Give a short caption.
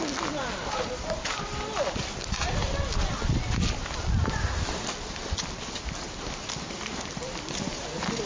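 Footsteps crunching along a packed sandy path as someone walks, with the chatter of other visitors in the background.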